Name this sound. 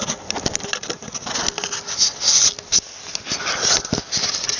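wind noise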